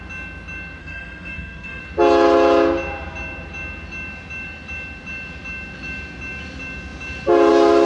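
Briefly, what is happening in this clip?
BNSF freight locomotive horn sounding the grade-crossing signal as the train approaches: long, long, short, long, each blast a loud multi-note chord.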